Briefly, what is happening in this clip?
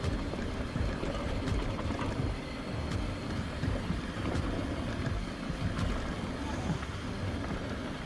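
Bicycle rolling over a rough, stony dirt trail: a steady rumble of tyres on loose rock, with frequent small knocks and clicks and some wind on the microphone.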